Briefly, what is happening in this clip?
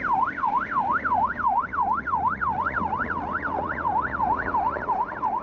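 Vehicle siren on a rapid yelp.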